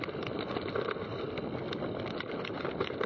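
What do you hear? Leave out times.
Mountain bike riding down a rough trail: a steady rush of wind and tyre noise, with frequent short clicks and rattles from the bike.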